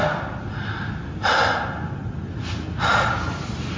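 A man breathing hard in gasps, one about every second and a half.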